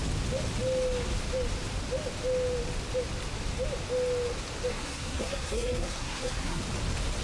Via Aldo Moro, Sassoleone BO, Italy - Trees in the wind, toward the valley
Trees in the wind, toward the valley, recorded with a Sony PCM-M10